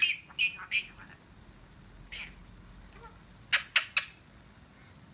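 Eclectus parrot giving short squawks and chattering calls in three bursts: a quick run of calls at the start, a single call in the middle, and another quick run about two-thirds of the way through.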